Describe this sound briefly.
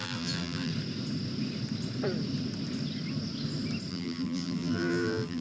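Evening pond ambience.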